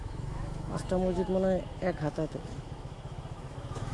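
Motorcycle engine running steadily at low road speed, a low even pulse under passing voices.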